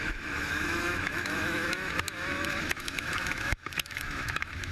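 Honda CRF450's single-cylinder four-stroke engine revving hard under race throttle, the pitch rising and falling, with heavy wind buffeting on the helmet microphone and sharp knocks from the bike over bumps. The engine note drops out sharply for an instant about four seconds in.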